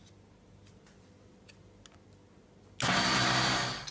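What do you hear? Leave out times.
Can-Am Outlander ATV's V-twin engine started.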